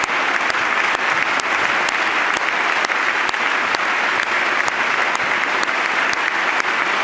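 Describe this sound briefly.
A large audience applauding steadily, the dense clapping of many hands holding at an even level throughout a long standing ovation.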